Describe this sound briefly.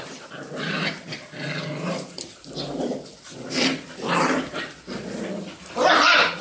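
Border Collie puppies play-fighting, growling and barking in irregular bursts.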